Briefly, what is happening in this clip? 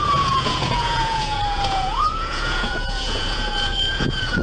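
Police car siren in wail mode.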